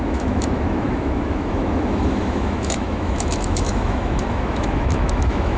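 A low rumble with wind buffeting the microphone, and a run of small sharp clicks about two and a half to three and a half seconds in.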